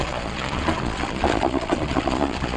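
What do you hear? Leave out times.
Wind and rain rumbling on the microphone of an electric chopper scooter riding along a wet, muddy dirt track, with irregular knocks and rattles as it goes over the bumps.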